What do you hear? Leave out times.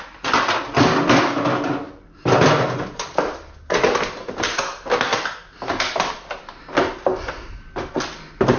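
Scrap aluminum and other clutter being picked up, moved and set down: a long string of irregular thunks, clanks and knocks.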